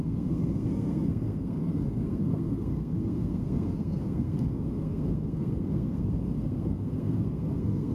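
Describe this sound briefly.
Steady low rumble of engine and airflow noise inside the cabin of a Southwest Airlines Boeing 737 on descent, heard from a window seat over the wing.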